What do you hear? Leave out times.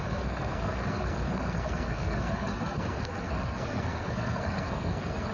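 Creek water rushing and splashing over a submerged log in a steady, unbroken rush.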